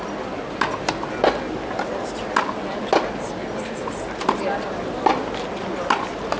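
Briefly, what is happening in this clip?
Tennis ball struck back and forth with racquets in a practice rally on a grass court.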